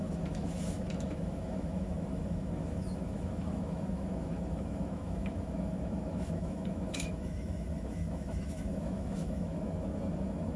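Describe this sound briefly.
Scattered light metal clinks and taps as blacksmith tongs and a twisting tool handle hot steel in a vise, over a steady low mechanical hum.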